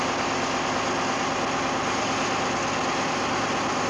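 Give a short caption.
Boat engine running steadily under way, an even drone made of several steady tones that holds the same level throughout.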